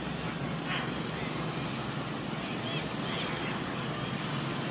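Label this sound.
ambience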